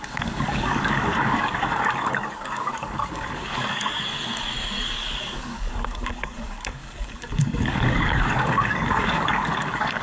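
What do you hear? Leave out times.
A scuba diver breathing through a regulator underwater. Each breath is a short hiss of inhalation.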